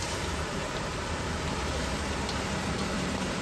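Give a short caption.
Roadside street-food stall ambience: a steady roar of noise with about a dozen sharp clicks and clinks scattered irregularly through it.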